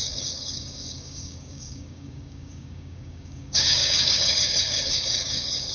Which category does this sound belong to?
Sound effects > Objects / House appliances